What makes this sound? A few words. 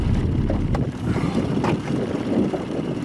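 wind and boat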